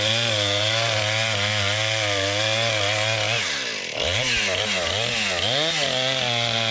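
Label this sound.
chainsaw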